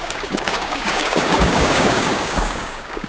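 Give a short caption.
A coyote's paws splashing through shallow river water as it runs, over the steady rush of the river, with scattered sharp splash clicks.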